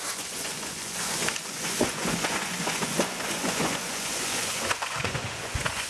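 A felled yellow-poplar tree crashing down through the surrounding canopy. Branches and twigs crackle and snap and leaves rustle in a dense hiss, with heavy thuds near the end as the trunk and crown hit the ground.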